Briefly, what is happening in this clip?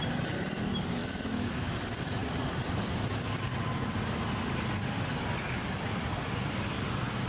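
Traffic noise from a jammed road full of motorcycles and cars crawling along: engines running with a steady low hum.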